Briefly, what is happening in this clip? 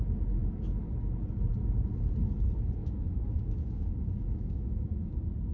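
Car driving: a steady low engine and road rumble.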